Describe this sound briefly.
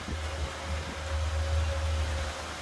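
A boat running under way, with a heavy, uneven low rumble from its motor and wind buffeting the microphone. A faint steady whine sits above the rumble, and there are scattered small knocks.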